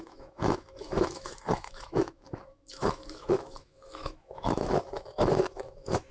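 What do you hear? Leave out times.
Ice cubes being bitten and chewed.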